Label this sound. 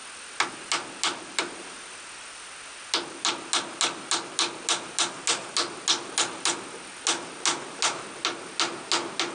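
hammer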